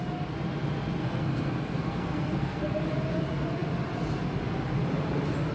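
Cabin noise of a Taipei Metro C321 steel-wheel train pulling away from a station: a steady rumble of wheels on rail, with a faint whine that rises in pitch about two seconds in as it gathers speed.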